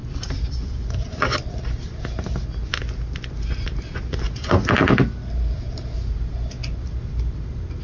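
Small clicks and rustles of fingers handling the wires of a shielded Cat 6 cable, with a louder, brief rattle about five seconds in.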